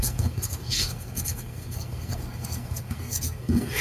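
Pencil writing a word on paper: faint, short scratches, the clearest about a second in and a few more near the end.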